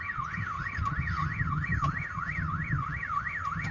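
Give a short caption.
Rain hissing with scattered drips knocking.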